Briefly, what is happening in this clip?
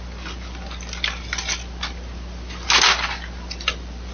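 Bamboo garden stakes being handled and pushed in among pea plants: scattered short knocks and rustles.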